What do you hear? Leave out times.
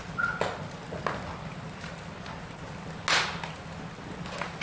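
Wood logs burning in a fireplace, crackling with irregular sharp pops and snaps over a soft steady hiss; several snaps are much louder than the rest.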